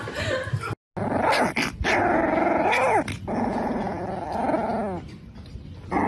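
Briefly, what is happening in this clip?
Small black-and-tan puppy growling and giving short yipping barks that slide down in pitch, in two bouts.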